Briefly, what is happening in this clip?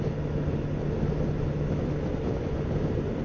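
BMW K1600's inline-six engine running steadily on the move, under heavy wind and road noise.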